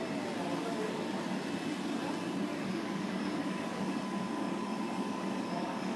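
Mung bean cake frying line running: a steady machine hiss with a faint steady whine on top.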